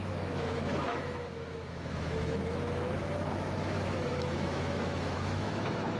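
Crawler bulldozer's diesel engine running steadily, a low hum with a wavering whine rising and falling over it; the sound dips briefly about one and a half seconds in.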